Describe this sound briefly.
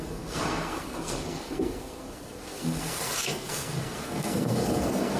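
A Bauer elevator running, with a steady low hum broken by several sharp clicks and clunks.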